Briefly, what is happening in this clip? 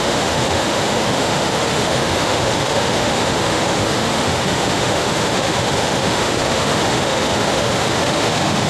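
Steady heavy rain falling, a dense even hiss.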